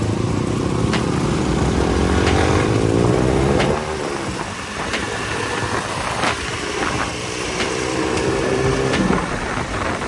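Yamaha R15 V3's 155 cc single-cylinder engine accelerating hard from a pull-away. Its pitch rises for about four seconds, drops at a gear change, then climbs again and drops once more near the end.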